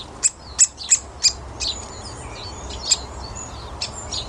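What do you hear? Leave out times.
Great spotted woodpeckers calling: sharp, high, short 'kik' notes repeated irregularly, with softer high twittering behind. The calls thin out briefly late on.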